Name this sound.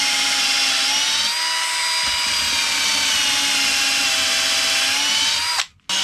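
drill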